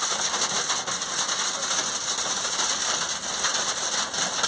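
Hail and heavy rain pelting a car's roof and windshield, heard from inside the cabin: a dense, steady clatter of many small impacts.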